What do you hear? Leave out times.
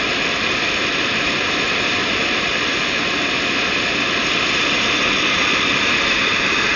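Whitewater river rapids rushing below, a steady even rush of water.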